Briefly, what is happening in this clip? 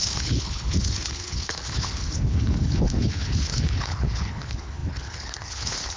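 Footsteps crunching through dry grass and loose stony ground, with scattered crackles and rustles.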